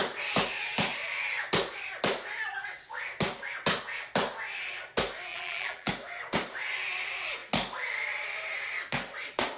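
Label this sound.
hitting and voice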